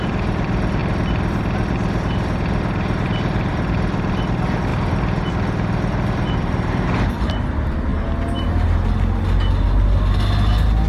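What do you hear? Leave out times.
Optare Solo single-deck bus's diesel engine heard from inside the saloon, idling steadily while stationary.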